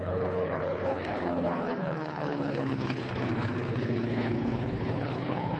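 Twin Pratt & Whitney R-985 Wasp Junior radial engines of a Beech C-45 Expeditor passing low overhead: the propeller and engine drone drops in pitch over the first two seconds as the aircraft goes by, then holds a steady, lower drone as it climbs away.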